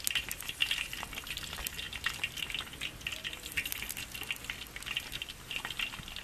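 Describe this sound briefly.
Sliced vegetables sizzling and crackling in hot oil in a wide pan over a wood campfire.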